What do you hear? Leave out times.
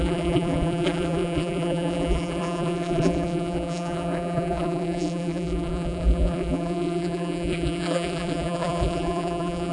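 Mercury outboard motor running steadily at trolling speed: a constant engine hum over a low rumble.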